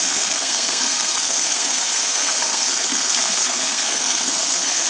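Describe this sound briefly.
Small waterfall: thin streams and drops of water falling off an overhanging rock ledge and splashing into a shallow pool below, a steady, unbroken splashing hiss.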